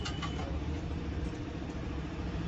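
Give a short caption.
Tyre-changer machine working a scooter's tubeless tyre.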